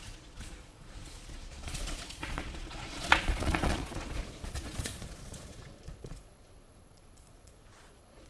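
Mountain bike passing close by on a leaf-covered dirt trail: tyres crunching over leaves and dirt, with the bike rattling and clicking. It is loudest about three seconds in, then fades to faint scattered clicks.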